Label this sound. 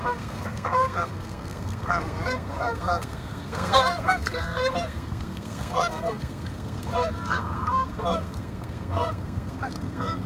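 gull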